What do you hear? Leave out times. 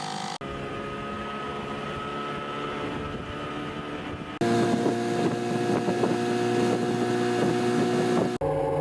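Outboard boat motors running under way, heard as a series of different engines cut together.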